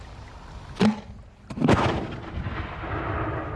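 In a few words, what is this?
fireworks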